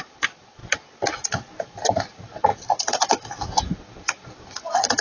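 A crow's claws tapping and scraping on the hard plastic feeder setup: a run of irregular clicks and taps that thickens in the middle, with a last cluster as the bird lands on the rim of the food bowl.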